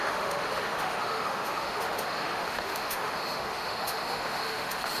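Steady outdoor background noise with insects chirring, and a faint click about halfway through and another near the end.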